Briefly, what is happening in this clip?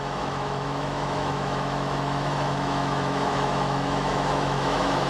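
Slick 540 aerobatic aircraft's six-cylinder Lycoming engine and propeller heard from inside the cockpit, running steadily at high power.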